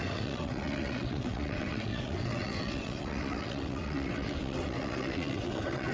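Norfolk Southern double-stack intermodal train's well cars rolling past close by, steel wheels rumbling and clattering steadily on the rails, swelling a little about five and a half seconds in.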